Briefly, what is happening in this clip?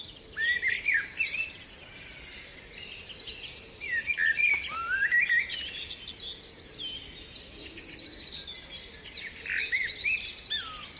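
Birdsong: several small birds chirping and singing at once, with quick falling whistled notes and fast high trills overlapping throughout.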